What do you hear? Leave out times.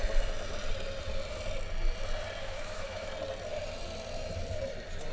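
Electric motor and gearbox of an RC scale trial truck whining steadily as it crawls over rocks at low speed, over a low rumble.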